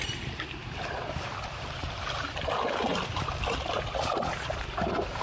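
Pond water sloshing and splashing as people wade through it dragging a fishing net, in irregular surges, the strongest about two and a half seconds in. A brief sharp click near the end.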